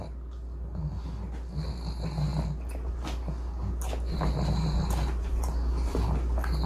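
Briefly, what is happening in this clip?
Close-up mouth sounds of a person chewing a chewy egg tart, mixed with a pug's snorting, snuffling breaths.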